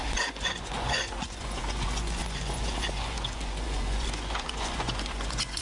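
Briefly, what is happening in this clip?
Carved wooden lamp parts being handled and fitted together on a workbench.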